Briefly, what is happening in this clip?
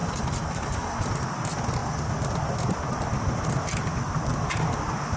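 Hand ratchet with a 13 mm socket clicking in short quick runs as it backs off the battery-cable nut on a vehicle starter, with scattered light metal taps and clinks of the tools.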